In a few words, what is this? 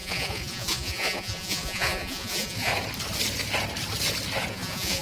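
water splashing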